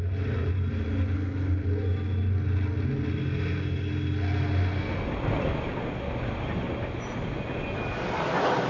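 Heavy mining machinery humming steadily, then a rumbling clatter of broken rock as a mining shovel's bucket dumps its load into a sizer's feed hopper. The clatter starts about halfway through and is loudest near the end.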